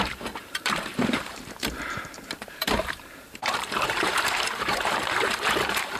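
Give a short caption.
Ice spud chiselling a hole through lake ice.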